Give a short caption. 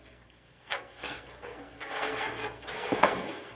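Rustling and scraping from handling a heater's sheet-metal housing and its power cord and wires.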